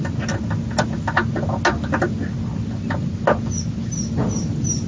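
Light metallic clicks and taps of hand tools and mirror mounting hardware being worked on a truck's sheet-metal fender, with two sharper knocks. In the last second and a half, a run of short, high chirps, about two a second.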